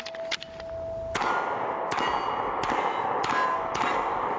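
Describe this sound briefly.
FN 510 Tactical 10mm pistol fired in strings at steel targets.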